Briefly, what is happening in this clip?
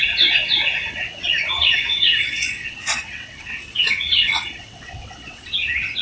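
High-pitched chirping from small animals.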